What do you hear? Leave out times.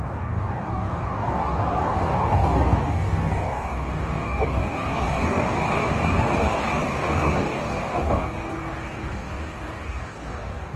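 A tram passing on the track.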